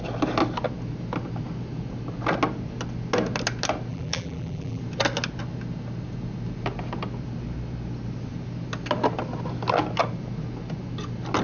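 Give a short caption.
Irregular clicks and knocks of 2.5-inch hard drives being slid into the drive bays of an Addonics Compact RAID enclosure and the bay doors and levers snapping shut, in clusters with pauses between, over a steady low hum.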